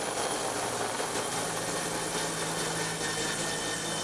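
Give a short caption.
Helicopter lifting off and climbing away.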